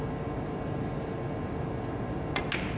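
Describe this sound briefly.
Snooker cue tip striking the cue ball.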